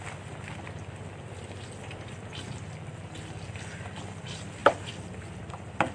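Banana fritters deep-frying in a large wok of hot oil: a steady sizzle with small crackles, and two sharp pops about a second apart near the end.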